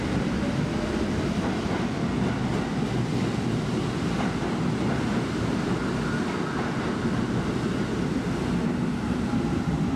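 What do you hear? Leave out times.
R68 subway train pulling out of the station and running away along the track: steady, loud noise of steel wheels on the rails and the moving cars.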